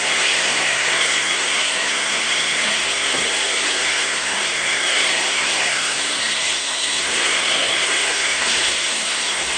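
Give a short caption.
Dyson Ball upright vacuum cleaner running on carpet.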